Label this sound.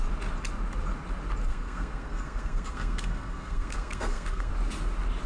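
computer mouse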